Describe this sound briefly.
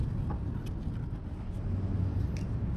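Scattered light metallic clicks and clinks of a screwdriver working against a Honda CB150R front brake caliper as it pries between the pads, over a steady low background rumble.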